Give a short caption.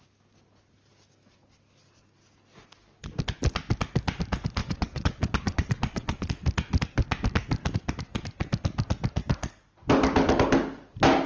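Rapid percussive massage strokes.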